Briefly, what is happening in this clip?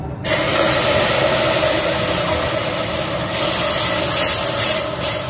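Loud, steady hissing sizzle of cooking in a hot pan.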